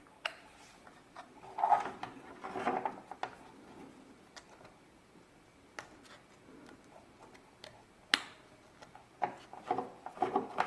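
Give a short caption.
Small plastic handling noises and clicks as a speaker-mic's 3.5 mm plug is worked into the side jack of a Yaesu FT-60 handheld radio. They come in a few short clusters.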